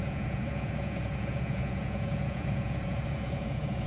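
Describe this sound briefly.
Hitachi Zaxis 210 excavator's diesel engine running at a steady idle.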